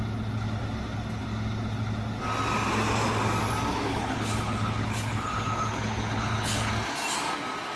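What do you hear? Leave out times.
Garbage truck sounds.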